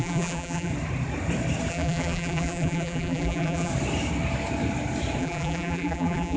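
City route bus under way, heard from inside the cabin: steady engine and road noise, with a faint steady whine.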